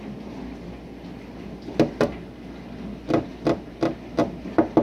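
About nine sharp knocks, starting about two seconds in and coming in irregular singles and pairs, like something tapping or thumping on wood.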